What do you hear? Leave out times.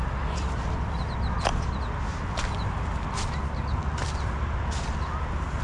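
Wind rumbling steadily on the microphone, with irregular crunching footsteps on dry seaweed and rocky ground. A few faint, high, short chirps sound now and then.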